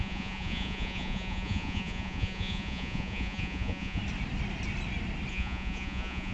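Open-air ambience: a steady low rumble with faint bird chirps.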